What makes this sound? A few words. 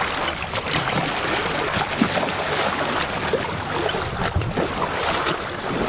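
wind and water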